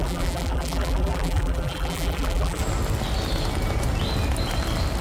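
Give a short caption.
Light rain pattering on a tarp overhead.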